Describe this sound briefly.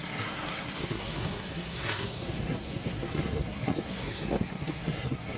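450-size electric RC helicopter flying overhead: a steady motor and rotor whine that shifts in pitch as it manoeuvres.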